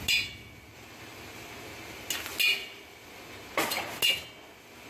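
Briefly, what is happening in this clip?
Glass rods clinking against each other and the bench as a clear rod is picked up and handled.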